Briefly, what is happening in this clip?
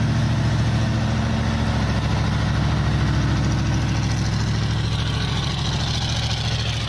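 Diesel engine of a Mitsubishi Fuso heavy truck, loaded with logs, pulling up a steep dirt track. It grows louder as it draws near, with a deep, steady engine note.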